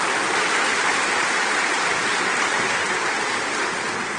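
Large crowd applauding steadily, the clapping slowly dying down near the end.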